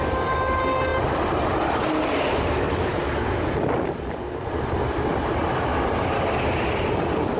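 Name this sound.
train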